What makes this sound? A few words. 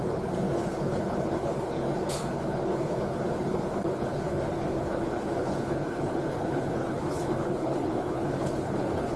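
vehicle interior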